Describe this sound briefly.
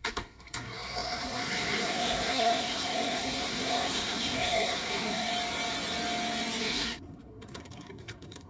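A Shark bagless upright vacuum cleaner running steadily with a constant whine.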